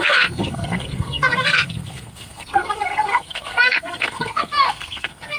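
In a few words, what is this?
chicken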